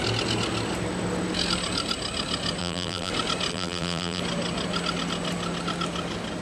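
Radio-controlled 4x4 crawler truck running as it drives, a steady hum with a fast, even ticking that starts about a second in.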